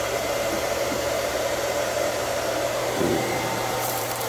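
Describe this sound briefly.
A steady whooshing air noise from a running blower-type appliance, unchanging throughout, with a faint high whine.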